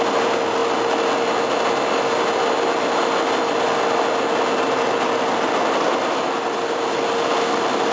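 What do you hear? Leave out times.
Steady machinery noise.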